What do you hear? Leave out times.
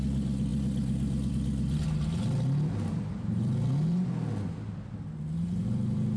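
1969 Shelby GT500's 428 Cobra Jet big-block V8 idling steadily.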